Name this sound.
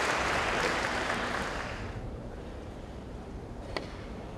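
billiard balls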